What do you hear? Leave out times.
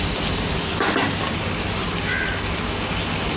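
Prawns and mixed vegetables sizzling steadily as they fry in an oiled pan, stirred with a wooden spatula.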